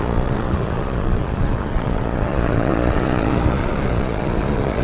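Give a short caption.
Street traffic.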